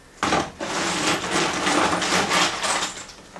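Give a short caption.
Broken chimney masonry rubble being picked up and handled on a wooden floor: irregular clattering knocks and scrapes.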